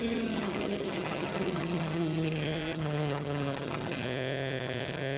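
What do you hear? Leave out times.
Racing kart engine heard onboard at speed.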